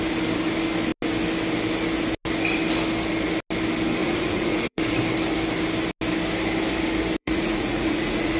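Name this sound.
room hum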